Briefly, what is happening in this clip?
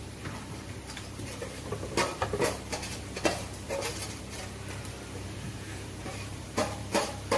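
Garlic-ginger paste frying in hot oil in a steel kadhai: a low sizzle with scattered sharp pops and crackles.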